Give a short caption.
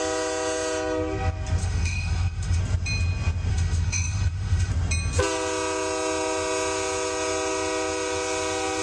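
Freight train's diesel locomotive horn sounding a multi-note chord.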